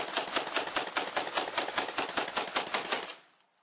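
AA-12 fully automatic 12-gauge shotgun firing one long burst into a wooden door, roughly five to six shots a second, breaching through the door's lock area. The burst stops about three seconds in.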